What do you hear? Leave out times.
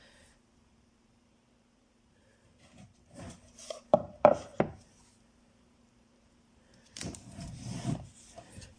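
Wooden painting panels and canvas stretcher frames being handled and shifted: clusters of knocks and rubbing, wood on wood, broken by two quiet pauses.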